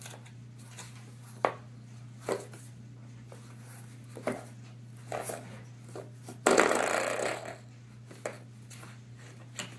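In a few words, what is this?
door stop spring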